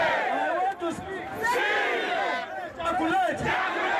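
Loud crowd of protesters shouting together, many voices overlapping, dipping briefly about one second and three seconds in.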